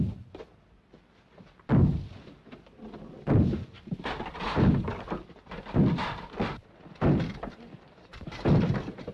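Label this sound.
impacts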